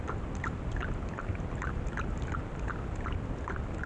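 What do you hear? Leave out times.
Puma lapping water from a small pond.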